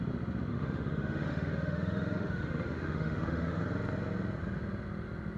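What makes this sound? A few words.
motorcycle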